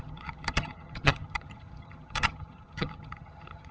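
Irregular light rattling and sharp clicks, several a second, like keys or loose gear jangling as the camera's carrier is moved along a concrete sidewalk, over a steady low hum.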